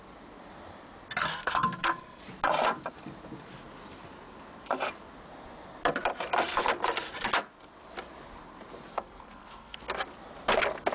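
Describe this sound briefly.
Handling noise of a Singer electric sewing machine: irregular knocks, clicks and rattles in short clusters as the machine is touched and shifted about. The motor is not running.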